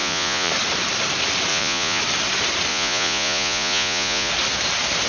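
Hail and rain falling hard on a paved street and parked scooters: a steady, dense hiss.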